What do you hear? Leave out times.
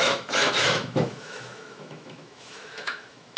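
Cordless drill driving screws through a metal shelf bracket into wall anchors, in four runs.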